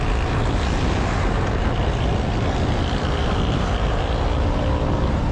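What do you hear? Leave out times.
Steady wind noise on the microphone of a road bike's handlebar camera riding at speed.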